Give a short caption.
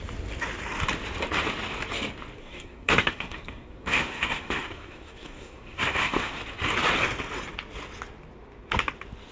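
Dry, papery banana leaves crunching and crinkling in irregular bursts while a banana sucker is dug out from the base of a red banana clump.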